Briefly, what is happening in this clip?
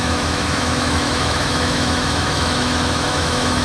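Heavy diesel engine of a house-moving truck running steadily. It makes a low, even hum with a slow, regular pulsing under it.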